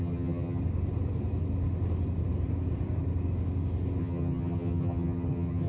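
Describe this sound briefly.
Large steel roller machine running with a steady low drone while it squeezes water out of wet pulp, with water running and splashing off the roller.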